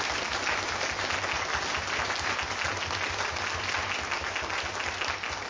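Audience applauding: many people clapping at once, steady throughout and thinning out near the end.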